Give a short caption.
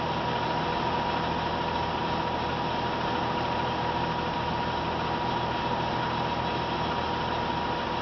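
Molins Mk8 cigarette-making machine running at a steady speed while it turns out rods: a continuous mechanical drone with a steady high whine over it.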